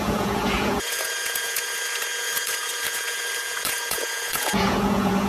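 Pneumatic staple gun firing three times in quick succession about three and a half seconds in, each a sharp snap, after a few faint handling clicks: the edge of the vinyl rear window being stapled down again.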